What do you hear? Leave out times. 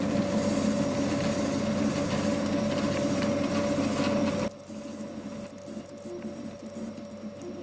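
Open-frame 3D printer printing a part: its stepper motors and fan make a steady mechanical hum with a held tone.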